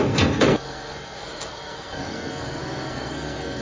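Electric motor of an ambulance's power lift gate running with a steady hum, after a short loud clatter of the metal platform at the start.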